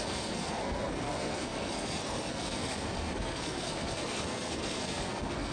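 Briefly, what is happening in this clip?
Freight train of tank cars rolling past close by: a steady rumble of steel wheels on rail, with rhythmic clacking as the wheels pass over the rail joints.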